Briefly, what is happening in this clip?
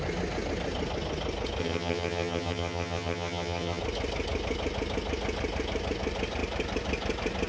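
Engine running at a steady speed, with a regular pulsing beat.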